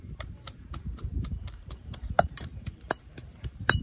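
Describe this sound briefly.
Stone pestle pounding garlic and red chillies in a stone mortar.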